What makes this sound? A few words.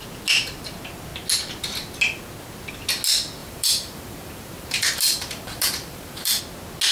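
pipe cutter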